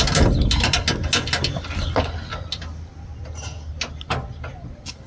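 Clicks, rattles and knocks of a door and its latch being handled, busiest in the first two seconds with one sharper knock about two seconds in, then a few scattered faint clicks.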